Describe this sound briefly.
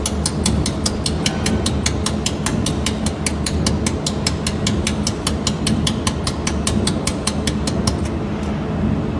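Desktop jewelry laser welder (OPT-JW200) firing pulses along a metal plate's seam.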